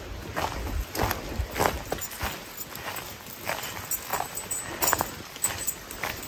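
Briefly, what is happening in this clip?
Footsteps on a dirt forest trail, faint and irregular, crunching through grass, twigs and undergrowth.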